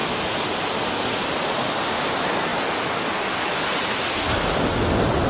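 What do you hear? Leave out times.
Ocean surf rushing steadily.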